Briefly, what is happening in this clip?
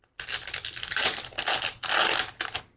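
A hockey card pack wrapper crinkling and tearing as it is opened.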